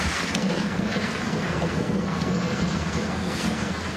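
Steady machine noise: an engine running with a constant low hum under a broad hiss.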